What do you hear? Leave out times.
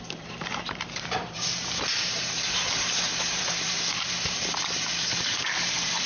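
Pepper-crusted Angus strip steaks going into a hot pan of light olive oil. A few sharp clicks.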